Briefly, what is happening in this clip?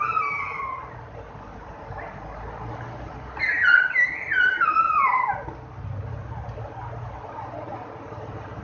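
Steady rush of river water, broken by three bouts of loud, high-pitched calls that slide down in pitch.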